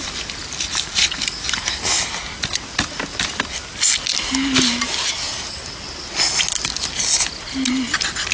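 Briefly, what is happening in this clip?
A large knife cutting and scraping into a whole roasted duck: irregular sharp clicks and short scraping crunches of blade on crisp skin and bone.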